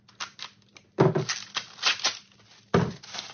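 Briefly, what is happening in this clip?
Plastic packaging wrap crinkling and tearing as it is pulled off a unicycle saddle, with several dull thumps from the handling.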